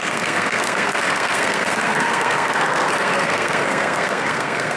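Audience applauding, building over the first couple of seconds and tailing off near the end.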